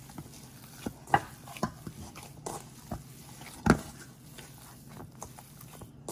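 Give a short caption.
Ground pork being kneaded by a gloved hand in a metal bowl: irregular wet slaps and knocks of the meat against the bowl.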